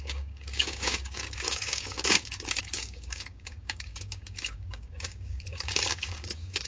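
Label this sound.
food packaging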